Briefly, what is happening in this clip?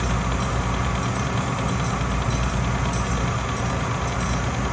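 Atlas metal lathe running steadily while a boring bar with a carbide chip-breaker insert takes a deep boring cut in cold-rolled steel hex stock: an even mechanical hum with a steady tone above it, unchanging throughout.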